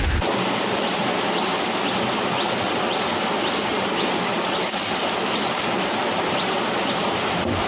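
A low rumble that cuts off abruptly in the first half second, then a steady stream-side hiss with a faint high chirp repeating about twice a second. Two brief dry crackles about five and six seconds in come from thin plant strips being handled, and there is a small click near the end.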